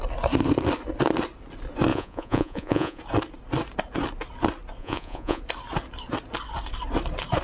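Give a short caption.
Dry buckwheat ice being bitten and chewed close to the microphone: dense, crisp crunching from powdery frost and a refrozen ice block.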